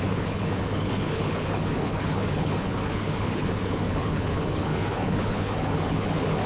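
Crickets chirping: a steady high trill with a shorter chirp repeating about once a second, over the faint sizzle of onion paste frying in oil and a low hum.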